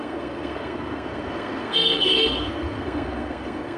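A horn sounding two short honks in quick succession about two seconds in, over a steady background hiss.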